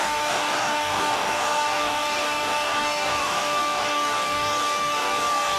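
A Brazilian football commentator's long, unbroken "Gooool!" shout for a goal, held at one steady pitch without a breath over constant stadium crowd noise.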